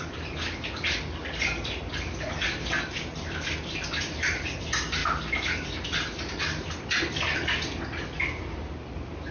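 Raccoon dabbling in the water of a toilet bowl: irregular small splashes and drips, coming in quick clusters, busiest in the middle and thinning out near the end.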